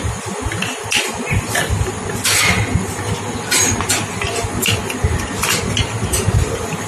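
Scattered light clicks and taps from a green parakeet moving about a wire cage and handling a plastic block toy, with one louder scrape about two seconds in.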